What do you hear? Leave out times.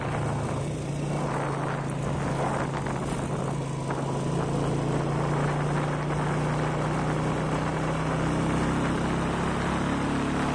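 Motorcycle engine running steadily while riding, with wind and road noise.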